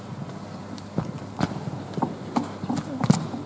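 Scattered, irregular light knocks and taps from a group of people moving through an arm-swinging warm-up on a sports hall floor, with faint voices in between.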